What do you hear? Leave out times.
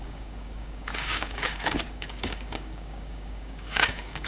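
Pages of an album photobook being turned and handled by hand: crisp paper rustling and swishes in three spells with short pauses between.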